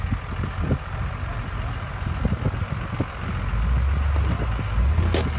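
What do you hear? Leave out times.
Dodge Ram's Cummins turbo diesel, a 5.9-litre inline-six, running at low speed with a steady low rumble as the truck crawls over rocks, with a few short sharp knocks along the way.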